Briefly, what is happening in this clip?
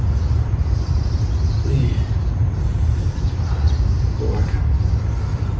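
Steady low outdoor background rumble.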